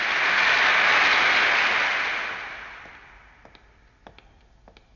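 A short burst of applause from an assembled crowd, swelling quickly and dying away within about three seconds, followed by a few faint clicks.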